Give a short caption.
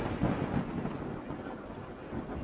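Thunderclap from a lightning strike.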